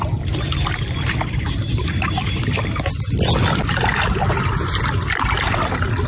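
A wooden paddle dipping and pulling through calm water beside a small boat's hull, with light splashing and trickling. A short falling squeak comes just after four and a half seconds in.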